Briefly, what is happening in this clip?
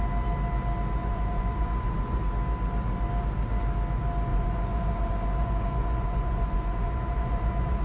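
Steady hum and whine of a stopped narrow-gauge electric train's onboard equipment, heard from inside the cab.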